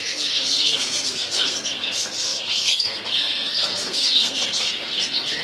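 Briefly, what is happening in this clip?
Steady chatter of many small birds chirping together.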